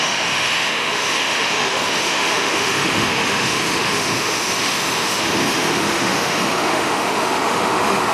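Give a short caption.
Jet engines of an Airbus A319 airliner running at low thrust as it taxis, a steady whine over a loud rush of jet noise.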